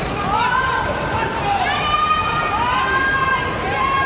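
Crowd of spectators in a swimming arena chanting, several voices holding long notes that overlap and glide gently in pitch over a steady crowd noise.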